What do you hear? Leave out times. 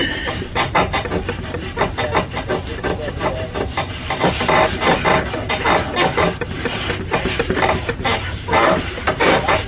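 Cloth rubbed across a wooden table top in repeated back-and-forth wiping strokes.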